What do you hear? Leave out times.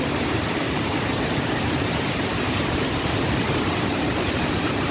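Strong dust-storm wind blowing steadily through trees and palm fronds: a constant rushing noise that neither builds nor drops.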